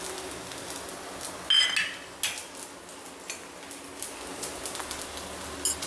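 Steel spoon clinking against a small steel bowl as oil is spooned onto a dosa, over a faint sizzle from the hot griddle. There is a ringing clink a little over a second in, two more soon after, and a couple more near the end.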